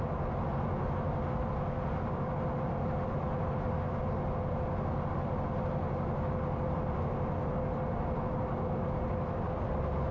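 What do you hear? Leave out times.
Semi-truck diesel engine idling steadily, heard through its twin chrome vertical exhaust stacks.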